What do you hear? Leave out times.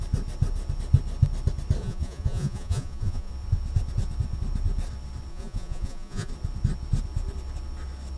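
Fingertips rubbing and blending oil pastel across a painted board, a dense run of short scratchy strokes over a steady low hum.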